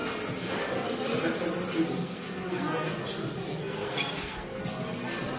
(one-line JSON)
{"title": "Czech Rep., Olomouc, Mariánská 4, St. Wencelas Restaurant", "date": "2011-02-10 17:00:00", "description": "the interior of St. Wencelas Restaurant", "latitude": "49.60", "longitude": "17.26", "altitude": "232", "timezone": "Europe/Prague"}